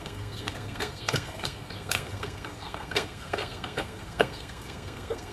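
Small hard-plastic drone accessories being handled and unpacked: a run of irregular light clicks and taps.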